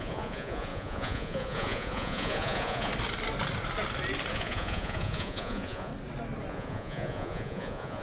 Hal, flea market.
Sur la brocante de Hal, beaucoup de monde, on y parle flamand, un peu français, le carillon puis les cloches de la majestueuse église Sint-Martinuskerk.